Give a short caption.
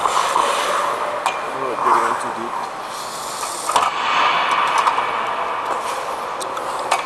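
Indoor ice rink sound during a stoppage in play: indistinct players' voices over a steady hall hum, with skate blades on the ice and scattered sharp knocks of sticks and pucks.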